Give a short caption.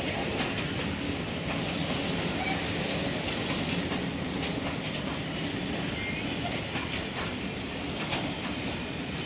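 Long string of Eas high-sided open freight wagons rolling past close by, the wheels clattering over the rail joints in a steady clickety-clack.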